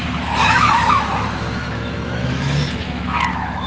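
Car tyres squealing and skidding on tarmac in two bursts, about half a second in and again near the end, the second falling in pitch, over the steady sound of the car's engine running.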